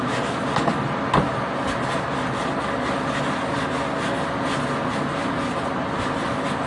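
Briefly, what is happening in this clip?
Hands rolling a rope of dough back and forth on a granite countertop: soft rubbing over a steady background hum.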